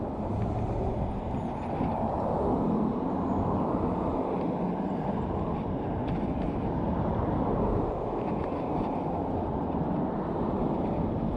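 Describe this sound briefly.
Scooter rolling over a concrete sidewalk: a steady rumble from the wheels on the pavement, with an occasional louder knock over a joint or bump.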